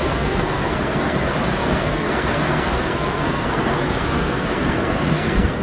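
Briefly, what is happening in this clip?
Mountain stream rushing over rocks in a small cascade.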